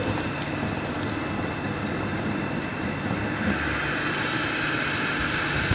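Gas stove burner flame running with a steady rushing hiss under a pot of milk that has just been put on to heat.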